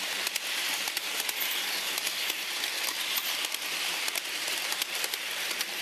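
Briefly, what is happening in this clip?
HO-scale model freight train rolling past on the track.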